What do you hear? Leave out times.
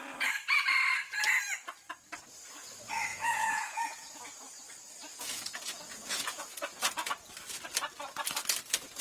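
Chickens calling: four loud calls spaced through the stretch, over light clicking and knocking as eggs are gathered off a bamboo nesting shelf.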